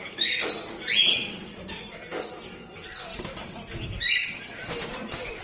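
Caged pet birds calling: a string of short, sharp calls that sweep down in pitch, one after another from several birds, with wings fluttering against the cages about four and a half seconds in.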